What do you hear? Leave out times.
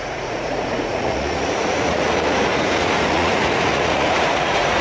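Jeep four-wheel drive wading slowly through a muddy, water-filled hole: the engine runs low under a rush of splashing water that grows louder as the vehicle pushes through and nears.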